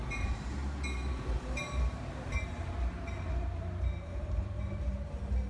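Metra diesel commuter train passing close by: the locomotive and bilevel coaches run past with a loud, deep, steady rumble of engine and wheels.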